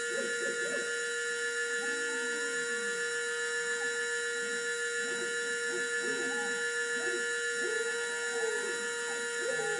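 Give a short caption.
Desktop CNC mill cutting green carving wax: the high-speed spindle gives a steady high-pitched whine, while the axis motors add whines that rise and fall in pitch as the rotary cradle and slides move the part.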